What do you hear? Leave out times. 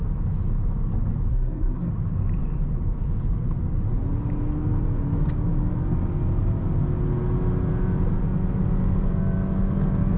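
Interior noise of a 2021 Toyota Corolla Touring Sports 2.0 Hybrid at autobahn speed: a steady low rumble of road and wind.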